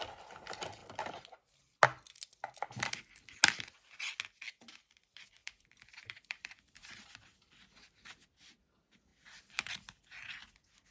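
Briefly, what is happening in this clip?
Hands rummaging in a cardboard box of mobile-phone accessories: cardboard and plastic bag packaging rustling and crinkling in irregular bursts with short quiet pauses.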